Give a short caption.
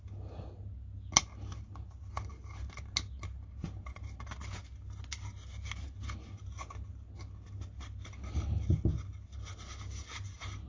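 Intermittent clicks, scrapes and rustles of hand tools and parts being handled during a car oil and filter change, with a few louder knocks.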